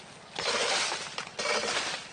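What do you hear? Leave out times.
Hoe scraping and chopping at dry dirt ground and dead leaves, stroke after stroke with a crunching rasp.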